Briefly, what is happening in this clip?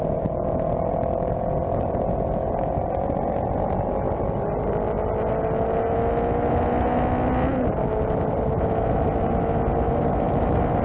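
Kawasaki ER-5 motorbike on the move. First comes a loud rush of wind and road noise.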